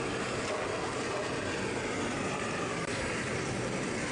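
Handheld gas blowtorch running steadily, its flame searing the grilled bluefin tuna keel.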